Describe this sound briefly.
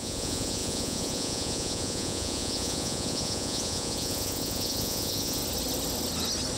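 Steady high-pitched evening insect chorus.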